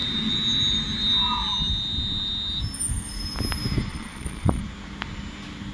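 London Northwestern Railway electric train running slowly past at close range, with a steady low rumble. A high-pitched steady squeal from the train stops about halfway through, and a few sharp clicks follow.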